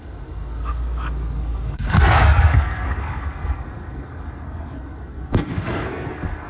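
A 5-inch aerial firework shell fired from a mortar about one and a half seconds in: a loud thump of the lift charge, then a short rushing noise as it climbs. About three and a half seconds later the shell bursts with one sharp bang, followed by a brief fading rumble.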